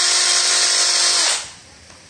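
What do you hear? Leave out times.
Nankai 12V cordless drill running free with an empty chuck, its motor whine climbing in steps as the trigger is squeezed further. It is let off and run again several times.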